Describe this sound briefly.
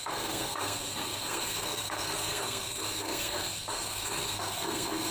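Chalk scratching and tapping on a blackboard as words are written, faint short strokes at irregular intervals. A steady high tone runs underneath.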